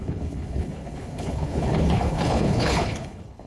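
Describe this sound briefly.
Key working a disc padlock and the sliding bolt latch of a metal roll-up storage-unit door: scattered metal clicks and clanks.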